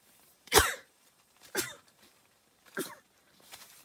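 A person coughing three times, about a second apart, the first cough the loudest.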